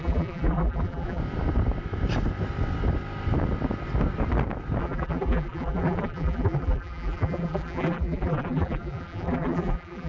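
Wind buffeting the microphone on a moving motor scooter, with the scooter's engine running steadily underneath at speed.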